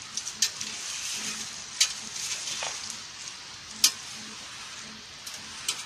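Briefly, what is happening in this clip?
Low berry shrubs rustling and crackling as lingonberries are picked by hand: irregular sharp clicks over a faint steady hiss.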